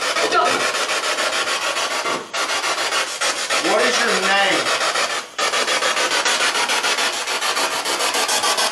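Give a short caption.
Ghost box (spirit box) sweeping rapidly through radio stations, played through a Bluetooth speaker: a loud, steady hiss of static finely chopped by the sweep.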